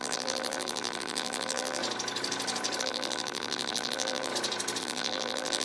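Lapidary cabbing machine's motor and grinding wheels running steadily: a hum with a fast, even pulsing hiss over it.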